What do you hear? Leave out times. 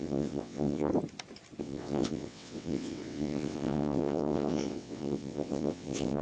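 Wind buffeting a phone microphone in irregular gusts, with a few handling clicks and faint voices in the background.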